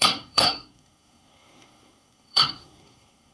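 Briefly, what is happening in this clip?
Hand-hammer blows on hot steel.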